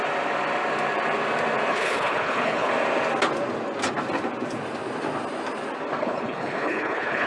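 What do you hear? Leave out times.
A John Deere 6155R tractor's six-cylinder diesel runs steadily, heard inside the cab as the tractor pulls two loaded grain trailers.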